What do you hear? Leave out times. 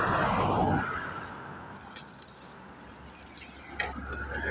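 Leaves and branches rustling loudly as a fish-shooting crossbow is pushed through dense bushes.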